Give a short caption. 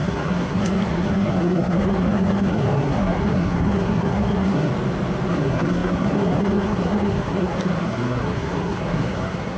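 Isuzu Erga city bus's diesel engine and torque-converter automatic heard from inside the cabin.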